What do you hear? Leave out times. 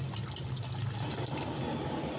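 Chicken-and-potato curry bubbling in an aluminium pot, with scattered pops and clicks.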